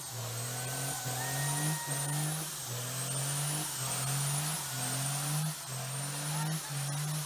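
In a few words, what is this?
truck engine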